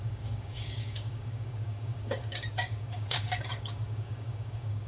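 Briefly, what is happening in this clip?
Scattered clinks, taps and knocks of a spoon, glass bowl and other kitchen items being handled, over a steady low hum.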